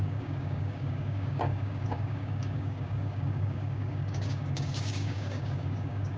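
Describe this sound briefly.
A steady low machine hum runs throughout, with a few clinks and a short scraping of a spatula against the plate and pan as fried chicken and potatoes are served out.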